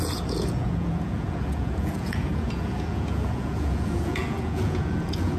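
A few light clinks of tableware, the clearest about two seconds in, over a steady low room hum.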